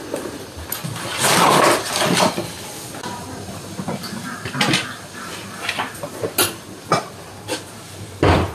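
Split firewood logs set down with a short rough clatter about one and a half seconds in, followed by scattered light knocks and clicks and one duller thump near the end.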